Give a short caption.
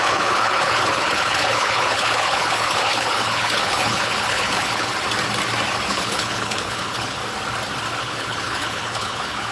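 H0-scale model train running along the track: a steady rumble of metal wheels on rails with a low motor hum.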